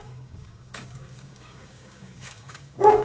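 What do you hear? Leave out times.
A dog barking.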